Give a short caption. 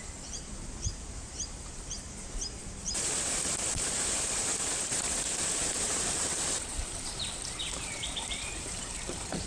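Rushing water of a creek in flood.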